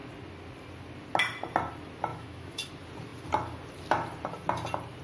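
Steel mixing bowl clinking and knocking as chicken drumsticks are mixed with a spice marinade by hand. There are about ten irregular knocks, starting about a second in.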